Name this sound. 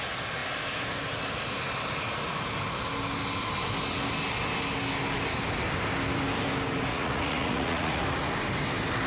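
jet airliner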